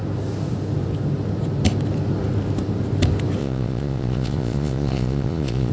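A steady low hum with a few scattered sharp clicks and taps, the loudest about three seconds in.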